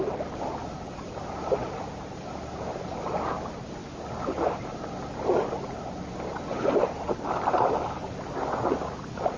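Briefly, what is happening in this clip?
Shallow seawater splashing and sloshing in short, irregular bursts around a wading angler's legs.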